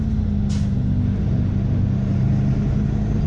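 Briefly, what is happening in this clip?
Optare Tempo single-deck bus heard from inside the saloon while under way: the engine pulling steadily, its note stepping in pitch a few times as the automatic gearbox changes gear.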